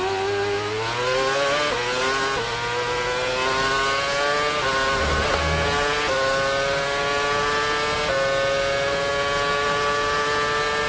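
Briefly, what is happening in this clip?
Renault 2.4-litre V8 engine of a 2013 Red Bull Formula One car, heard onboard at high revs.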